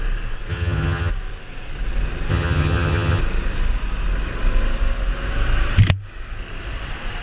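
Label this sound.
go-kart engine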